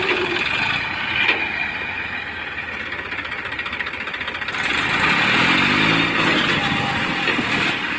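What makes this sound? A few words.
tractor engine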